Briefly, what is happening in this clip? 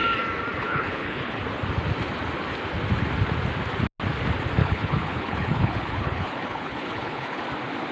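Shallow rocky stream rushing steadily over boulders and small rapids.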